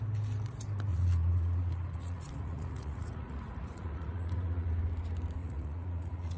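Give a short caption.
Small campfire of split kindling burning in a metal fire bowl.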